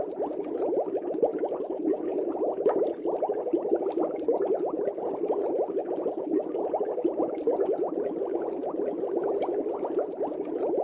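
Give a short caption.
Aquarium air bubbles bubbling steadily, a dense run of small pops and gurgles.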